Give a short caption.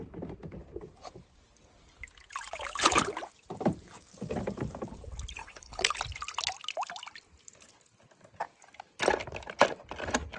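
Water splashing and sloshing in a plastic tub as toy cars are dipped and rinsed by hand, with water dripping and pouring off them, in irregular bursts with short pauses.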